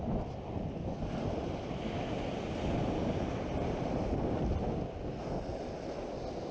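Surf breaking and washing up a shingle beach, with heavy wind rumble buffeting the microphone.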